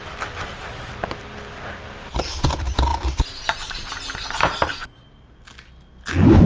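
Crackling and crunching of a knife cutting through crispy pork belly crackling on a wooden board, a dense run of sharp clicks. It gives way to light clinks of a metal spoon in a small glass bowl. One loud, dull thud comes near the end.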